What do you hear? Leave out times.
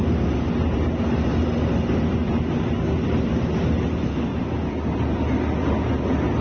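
RGE-24 class diesel-electric locomotive running as it hauls a passenger train past at close range: a loud, steady engine hum under rail and wheel noise.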